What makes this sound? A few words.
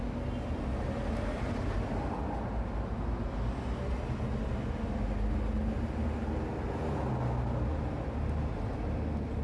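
traffic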